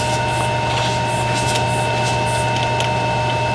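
Steady electrical hum from running equipment, a low hum with a few thin whining tones above it, with a few faint light ticks of handling.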